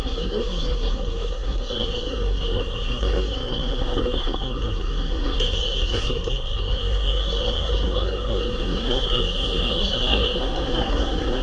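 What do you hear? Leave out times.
Go-kart running flat out on an indoor track, heard from the kart itself: a steady loud drone with heavy low rumble from wind and vibration on the onboard camera's microphone.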